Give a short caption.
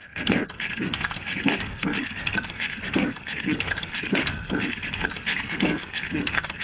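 A sudden crash of something breaking with a glassy clink.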